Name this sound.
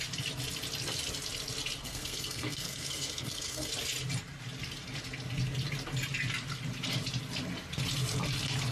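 water tap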